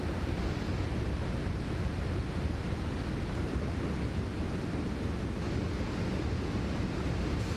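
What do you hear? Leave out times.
Metal tent pegs clinking and rattling against each other in a steel tool box as hands sort through them.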